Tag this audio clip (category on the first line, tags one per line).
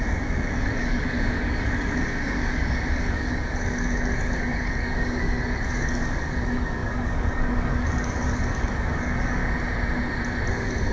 Soundscapes > Nature
alice-holt-forest
data-to-sound
Dendrophone
field-recording
natural-soundscape
nature
phenological-recording
raspberry-pi
sound-installation
soundscape
weather-data